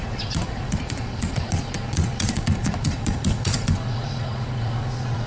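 Typing on a computer keyboard: a quick run of key clicks for about four seconds, a pause, then a few more keystrokes near the end, over a steady low hum.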